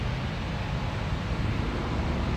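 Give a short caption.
Diesel engine of a Caterpillar hydraulic excavator running steadily as the machine works.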